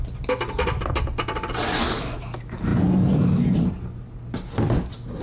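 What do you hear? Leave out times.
Toy dishes and play food clattering and knocking on a tabletop as they are handled, a run of quick clicks and knocks that comes and goes.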